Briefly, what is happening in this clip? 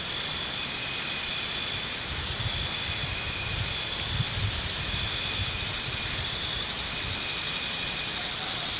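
Insects calling.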